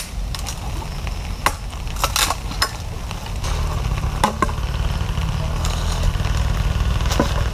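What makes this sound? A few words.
food preparation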